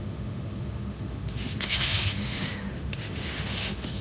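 Uni-ball Eye rollerball pen scratching faintly on watercolour paper while outlining a painted circle, in two short stretches of strokes, the first about one and a half seconds in and the second near the end.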